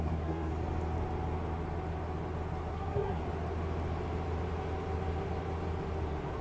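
Steady drone of a car travelling at highway speed, heard from inside the cabin: a low hum with a faint steady whine over road noise.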